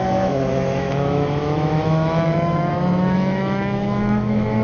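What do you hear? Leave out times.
Several race car engines running hard at once, their notes overlapping and repeatedly rising under acceleration and falling on lifts and gear changes as the cars lap the circuit.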